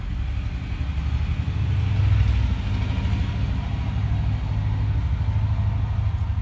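Low steady rumble of a running motor, swelling a little about two and a half seconds in.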